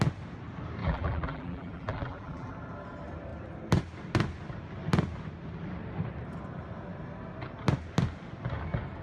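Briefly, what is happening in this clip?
Fireworks display.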